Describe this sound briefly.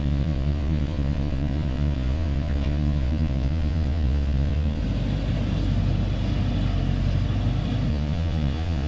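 Vehicle engine running steadily with a low hum as a truck loaded with acacia logs crawls up a rocky dirt track.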